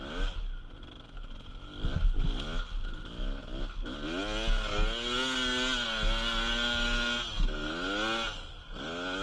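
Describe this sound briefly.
Enduro motorcycle engine revving up and down again and again as the bike is ridden through loose, rutted sand, heard from an onboard camera with wind rumble and knocks from the bumps.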